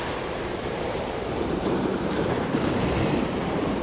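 Sea surf surging and washing over jetty rocks, a steady rush that swells a little louder about halfway through.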